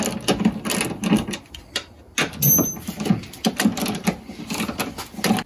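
Hand ratchet clicking rapidly in runs as it spins off a 14 mm nut on the top mount of a front strut, a nut already broken loose. The clicking stops shortly before the end.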